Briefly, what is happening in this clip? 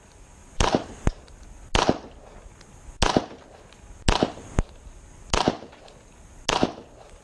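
STI Trojan single-stack pistol in .40 firing major-power-factor loads.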